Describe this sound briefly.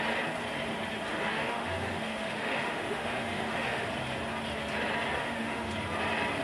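Air blower on a blacksmith's coal forge, fanning the fire while a steel rod heats.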